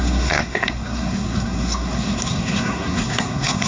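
A screwdriver turning out a Phillips screw from a plastic car mirror holder: a few sharp clicks and small scrapes of tool and screw, the loudest at the start and just after half a second in, over a low steady hum.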